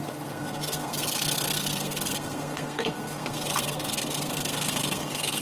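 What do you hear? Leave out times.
A cloth rubbing wax into a hardened, wet-formed leather knife sheath, in three faint stretches of rubbing.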